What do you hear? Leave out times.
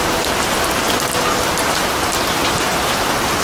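Steady rain falling, with the sharp ticks of single drops striking a surface scattered through it.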